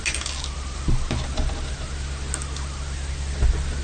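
Light clicks and taps of handling glass seed beads and small plastic bead dishes: a quick cluster just after the start, a couple more about a second in, one midway and one near the end, over a faint steady low hum.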